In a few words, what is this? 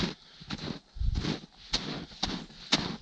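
footsteps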